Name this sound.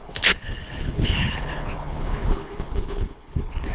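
golf putt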